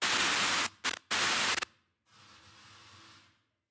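Loud bursts of static from a wireless microphone hit by interference on its radio frequency: three sharp hisses within the first two seconds, the middle one brief, then a quieter stretch of hiss that cuts off.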